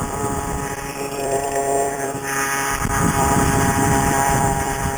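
Scooter's 49cc CAG two-stroke engine running steadily at about 4,200 RPM under way, with a rushing wind noise that swells about three seconds in.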